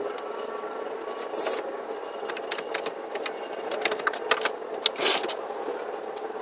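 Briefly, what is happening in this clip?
Small pruning scissors snipping bougainvillea leaves and stems, with rustling of the foliage: scattered sharp clicks.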